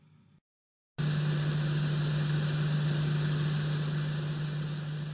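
A steady low hum under a bed of hiss, starting about a second in and slowly fading away.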